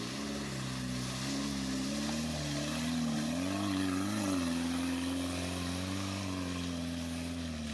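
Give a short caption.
Land Rover Freelander's engine under load, climbing a muddy, rutted off-road track.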